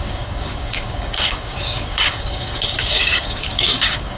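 Metal spoon and fork clinking and scraping against a plate of rice while eating, with several sharp clinks, the loudest a little past two seconds in.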